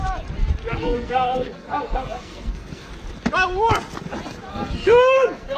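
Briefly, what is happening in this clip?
Shouting voices of rugby players and spectators during open play.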